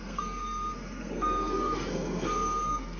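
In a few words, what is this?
backhoe loader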